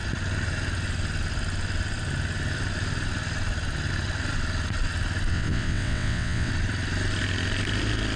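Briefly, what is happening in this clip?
Small four-wheeler (ATV) engine running steadily while being ridden.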